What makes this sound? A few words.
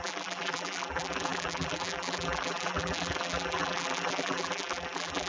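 rain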